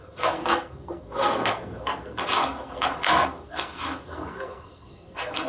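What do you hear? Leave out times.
A kitten pawing and batting a small object across the top of a piece of furniture: irregular scrapes, rubs and light knocks of claws and the object on the surface.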